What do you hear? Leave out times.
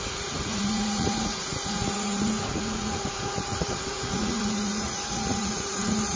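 A DIY CNC router running, its spindle turning steadily while a fine bit cuts glider ribs from 3 mm balsa sheet.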